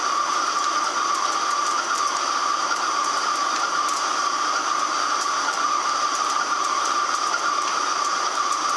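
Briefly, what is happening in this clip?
Microcut BNC-6500 heavy-duty flat-bed lathe taking a continuous cut on a large metal workpiece: a loud, steady machining noise with a constant mid-pitched tone running through it.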